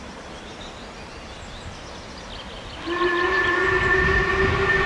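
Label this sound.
steam whistle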